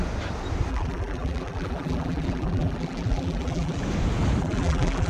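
Ocean surf washing up the beach, with wind buffeting the microphone. The wash grows a little louder from about four seconds in as foam rolls up close.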